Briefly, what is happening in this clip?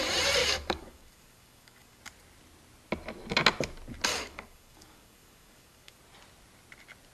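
Cordless impact driver running in short bursts as it drives T25 Torx screws into a plastic mounting plate.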